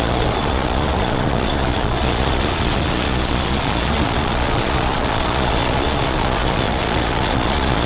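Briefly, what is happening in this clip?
Steady road noise of a car driving at a constant pace: low tyre and engine rumble with no change in speed, and a faint steady high whine.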